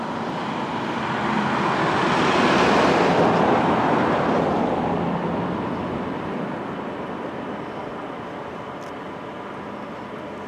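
A large road vehicle driving past on the road. Its engine and tyre noise swells to its loudest about three seconds in, then fades slowly away.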